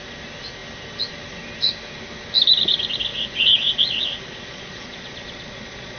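A small songbird singing: a few single high chirps, then a quick twittering phrase lasting about a second and a half, over steady faint background noise.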